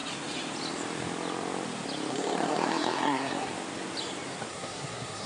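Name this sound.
motor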